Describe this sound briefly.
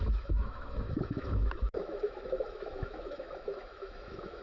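Pool water gurgling and churning with bubbles, heard underwater, in irregular bursts over a steady hum.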